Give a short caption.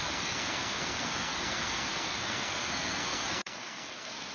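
Steady rush of running water.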